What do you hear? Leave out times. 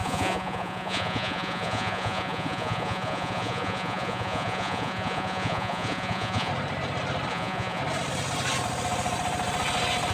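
Engine of a homemade circular sawmill running steadily while its large blade saws a mahogany log.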